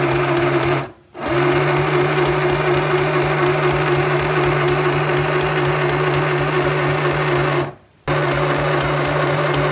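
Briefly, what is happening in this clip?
Small electric domestic sewing machine stitching cloth with a steady hum, in long runs that stop briefly several times.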